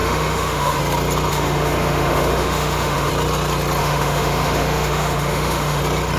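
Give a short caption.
The small air-cooled engine of a walk-behind power tiller runs under load while its rotary tines churn hard, dry soil.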